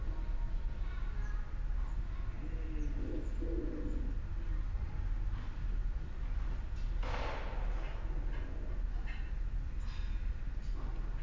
Berlin Bürknerstr., backyard window - ambience at noon, a pidgeon
ambience in the backyard, Saturday around noon, a pidgeon makes strange sounds.
(Sony PCM D50, Primo EM172)